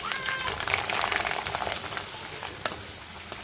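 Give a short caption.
Rice fryums (kaddi sandige) deep-frying in hot oil in a steel kadai: a steady sizzle with scattered sharp pops and clicks as the strips are stirred with a slotted spoon.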